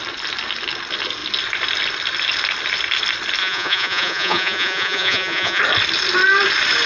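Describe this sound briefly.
Oil sizzling in a frying pan as green chillies fry. A few sharp knocks come first.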